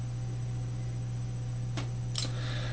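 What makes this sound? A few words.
room hum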